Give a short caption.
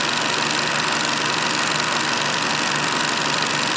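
Steady mechanical running noise with a constant hiss, unchanging in level throughout.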